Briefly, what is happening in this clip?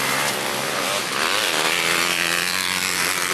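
Big-bike class motocross dirt bikes racing past on a dirt track, their engines revving up and dropping back over and over as they ride the course and jumps. The sound swells and fades several times as the bikes come by one after another.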